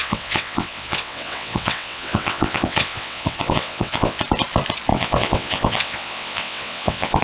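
Stylus tapping and clicking against a tablet screen during handwriting, a string of sharp, irregular ticks that come sparsely at first and then in quick clusters from about two seconds in.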